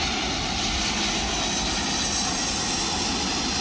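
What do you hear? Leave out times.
USAF C-17 Globemaster III's four Pratt & Whitney F117 turbofans on final approach: jet engine noise with a high whine that builds as the aircraft passes low and close.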